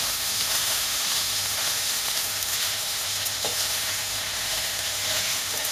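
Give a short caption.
Liver sizzling in a frying pan with apple slices and onions, stirred with a wooden spatula.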